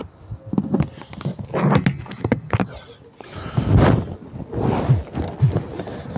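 Handling noise from a phone being set down and plastic engine parts being moved: irregular knocks, rustles and scrapes, with one louder thump about three and a half seconds in.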